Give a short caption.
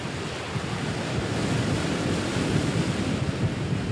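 Steady rush of ocean waves and wind.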